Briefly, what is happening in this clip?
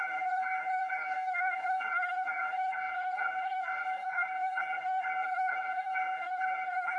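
Railway level-crossing warning bell ringing in steady, rapid, even strokes while a Kanto Railway Joso Line diesel railcar approaches and passes.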